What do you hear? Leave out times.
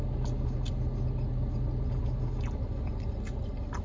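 Close-miked chewing of a folded pizza sandwich.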